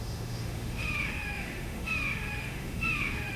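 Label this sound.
hawk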